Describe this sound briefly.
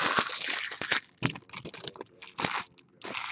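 Trading-card pack wrapper being torn open and crinkled by hand.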